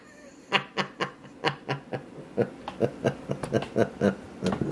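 A man laughing: a long run of short chuckles, about three a second, some louder than others.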